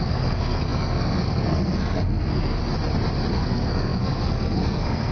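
Steady low rumble of a semi-truck running as it slowly moves a refrigerated trailer.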